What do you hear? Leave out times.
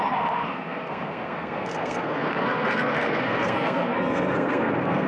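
Fixed-wing aircraft flying past in an air-show flypast.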